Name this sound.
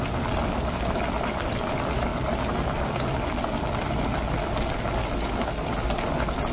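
cricket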